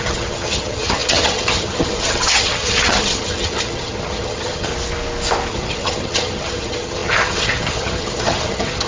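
Five-week-old Pointer puppies scuffling at play on a paper-covered floor, with irregular scuffs, taps and rustles from their paws and toys, over a faint steady hum.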